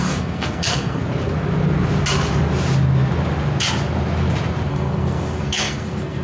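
Dry cat food rattling out of a plastic tub into small bowls in short pours, about five of them a second or so apart, over a steady low hum.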